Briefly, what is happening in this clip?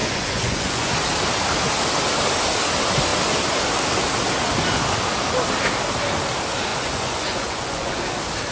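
A steady, even rushing noise that slowly fades.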